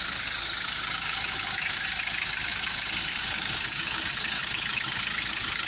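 Mitsubishi L200's 4D56 four-cylinder turbodiesel idling with a steady diesel clatter.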